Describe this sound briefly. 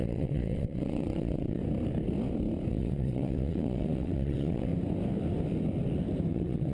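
Motocross dirt bike engine running hard, heard from a camera on the rider, its pitch rising and falling with the throttle.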